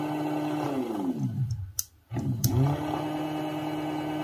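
DC electric motor running at a steady hum, then winding down with falling pitch as its power is cut about a second in. After a couple of switch clicks it spins up again and runs steadily.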